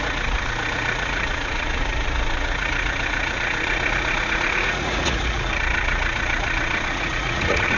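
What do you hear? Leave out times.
Land Rover engine running at low speed as the vehicle crawls over rough off-road ground, its note rising and falling with the throttle. A few sharp knocks and rattles come from the body over bumps.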